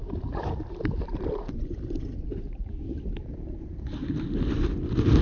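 Muffled rumbling and sloshing of water heard through a submerged camera, with scattered small clicks; it swells into a louder rush of water from about four seconds in.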